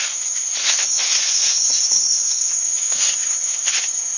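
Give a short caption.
A steady, high-pitched chorus of insects runs throughout.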